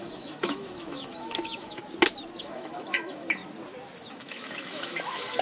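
Chickens clucking and small birds chirping, with a few sharp knocks; a steady hiss swells in about four seconds in.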